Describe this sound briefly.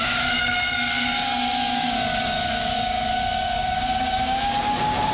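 Small drone's electric motors and propellers whining in flight.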